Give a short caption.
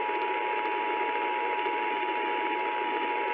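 Emergency Alert System tones played through a Kaito Voyager Pro radio's speaker.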